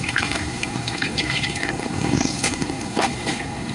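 Water dripping and splashing faintly off a scalded chicken as it is lifted out of a pan of hot water, with one sharp click about three seconds in.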